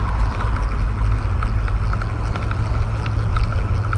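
Wind buffeting the microphone: a steady low rumble, with faint scattered ticks above it.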